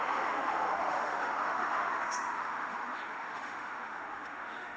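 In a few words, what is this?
bird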